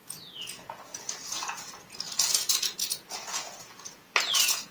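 Loose cardboard jigsaw puzzle pieces rattling and rustling as a hand stirs and scoops through them in their box. A few short falling bird chirps sound in the background, the loudest about four and a half seconds in.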